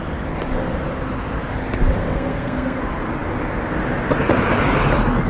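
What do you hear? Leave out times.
Longboard wheels rolling over a paved footpath: a steady rumble with occasional sharp clicks and knocks from joints and bumps in the pavement, with road traffic passing alongside.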